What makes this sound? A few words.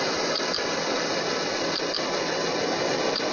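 camera shutter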